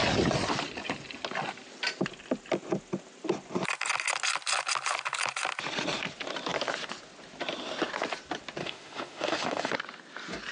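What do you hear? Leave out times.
Scattered clicks, taps and rustles of red and black solar cables being handled and fed through a plastic roof cable-entry housing.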